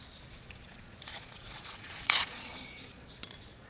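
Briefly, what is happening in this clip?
Plastic bag lining crinkling, with a few sharp crackles, as hands press loose potting soil down into a plastic basket.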